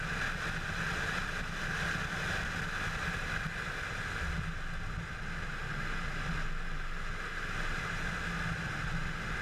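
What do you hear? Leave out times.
Chevrolet Camaro 1LE at speed on a road course: engine, wind and tyre noise heard from inside the cabin, loud and steady.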